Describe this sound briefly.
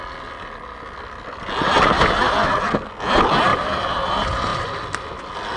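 Talaria xXx electric dirt bike being ridden hard: the electric motor and drive whine up and down in pitch in repeated surges as the throttle is opened and closed, over knobby tyres running on dirt and leaves.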